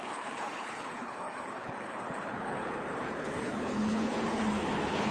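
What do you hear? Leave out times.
Road traffic on a multi-lane street: tyre and engine noise that grows steadily louder.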